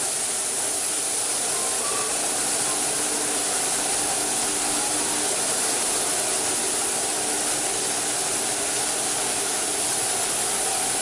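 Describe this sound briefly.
Steady workshop machinery noise.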